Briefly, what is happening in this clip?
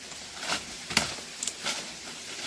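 Machete chopping at bamboo and woody branches.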